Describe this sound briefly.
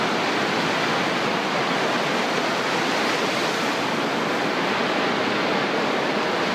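Ocean surf breaking and washing up a sandy beach, a steady even rush of waves.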